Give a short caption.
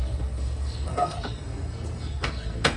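Parking brake on a Craftsman riding lawn mower being set, the brake pedal pushed down and latched.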